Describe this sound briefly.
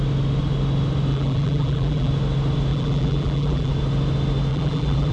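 Helicopter running steadily in flight: a constant low drone with a faint high whine above it.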